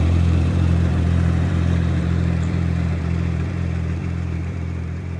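Tractor engine running at a steady speed, slowly fading out.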